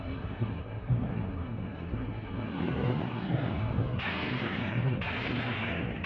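Surf washing onto a beach: a steady rumbling hiss of waves, broken in the second half by four louder hissing stretches that start and stop suddenly, each about a second long.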